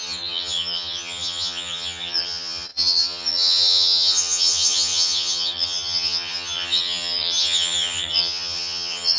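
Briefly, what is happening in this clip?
Several songbirds singing at once: a dense chorus of short, high, rapid trills and phrases overlapping one another without pause.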